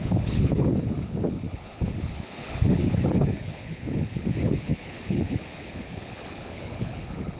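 Small Baltic Sea waves breaking and washing on a sandy beach, with wind buffeting the microphone in gusts that are strongest in the first half and ease off near the end.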